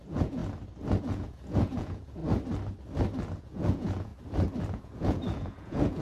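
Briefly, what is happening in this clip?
Inflatable vinyl ride-on toy being bounced on.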